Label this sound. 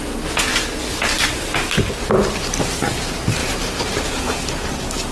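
dog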